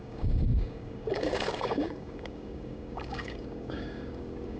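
A small largemouth bass splashing at the surface as it is lifted out of the water beside a kayak: a dull thump about half a second in, then a short splash, followed by a few faint drips.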